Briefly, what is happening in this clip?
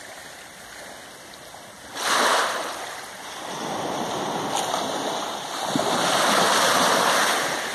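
Small waves from a glassy calm sea lapping and washing up onto the shore.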